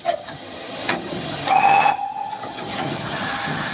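Steam hissing steadily in the cab of GWR King class locomotive King Edward II, from the boiler backhead fittings, with a few sharp metallic knocks in the first second and a loud, brief high tone about halfway through.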